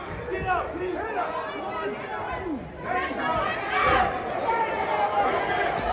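A crowd of fight spectators shouting and calling out over each other, many voices at once, swelling again about two and a half seconds in.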